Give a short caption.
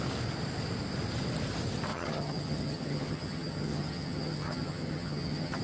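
Steady high-pitched insect chorus. Occasional soft knocks and rustles come from fruits being picked out of dry leaf litter and dropped into a woven bamboo basket.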